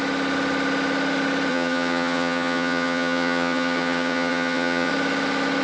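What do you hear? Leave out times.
A steady machine drone at one unchanging pitch.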